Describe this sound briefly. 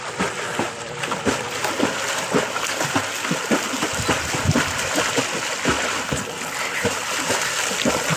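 Swimmers kicking and stroking through pond water.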